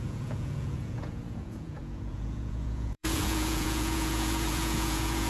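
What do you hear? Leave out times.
A road train's truck engine running as it drives through floodwater, heard from the cab.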